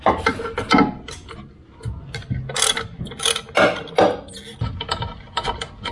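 A socket ratchet clicking in short, irregular runs, with a couple of sharper metal knocks about midway, as the bolt holding the brake line to the front upper control arm is undone.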